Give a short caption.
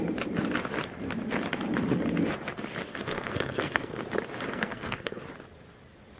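Newspaper packing crumpling and crinkling as hands dig through it and ease a wrapped plant out of a cardboard box, with many small crackles.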